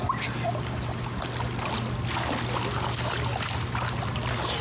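Swimming-pool water splashing and lapping as a child swims, the small splashes getting busier in the second half, over a low steady hum.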